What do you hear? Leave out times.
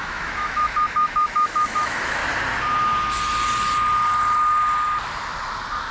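Radiodetection RD8200 cable and pipe locator receiver sounding its locate tone as it picks up the signal on a buried ductile iron water main.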